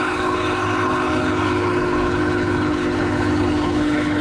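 CSX freight locomotive's air horn sounding a loud, long, steady chord of several notes at once, blown for the grade crossing as the train approaches.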